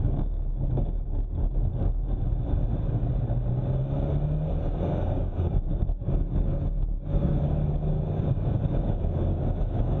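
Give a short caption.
A car driving along, its engine note rising and falling several times as it speeds up and slows, over a steady deep rumble of road and wind noise.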